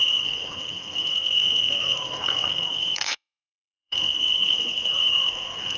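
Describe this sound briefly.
Crickets chirping in a steady unbroken chorus, high-pitched.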